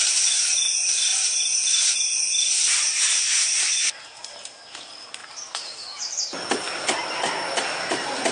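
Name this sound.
insects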